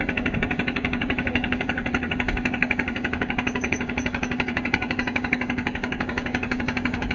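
A small fishing boat's engine running steadily, with a rapid, even chugging beat.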